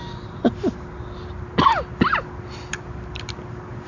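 A man's brief wordless vocal sounds, loudest about two seconds in, with a few light clicks as a handheld torch lighter is handled.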